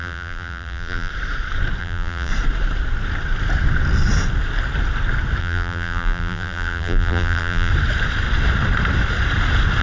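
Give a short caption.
Water rushing and slapping against the hull of an RS100 sailing dinghy under way.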